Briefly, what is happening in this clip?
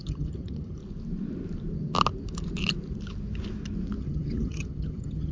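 Close handling noise: scattered rustles, crinkles and small clicks as hands grip a small striped bass in a cloth and work the hook free.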